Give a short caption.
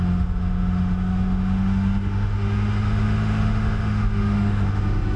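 Motorcycle engine running steadily at cruising revs, heard from on the moving bike, with wind and road noise.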